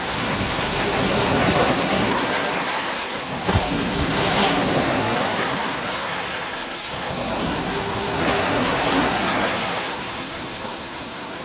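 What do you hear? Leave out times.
Small waves washing onto a sandy shore.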